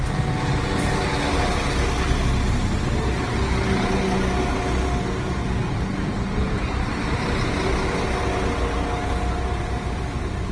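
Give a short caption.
Class 172 Turbostar diesel multiple unit running into the platform with its underfloor diesel engines and wheels on the rails.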